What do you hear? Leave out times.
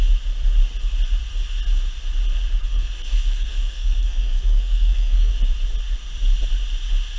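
Wind buffeting an action-camera microphone while sliding fast down a groomed ski slope: a gusty low rumble with a steady high hiss over it.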